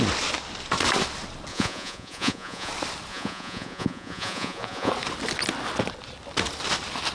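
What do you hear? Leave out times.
Dry leaf litter rustling and crunching in irregular bursts under footsteps and the handling of camp gear, with scattered sharp clicks and crackles.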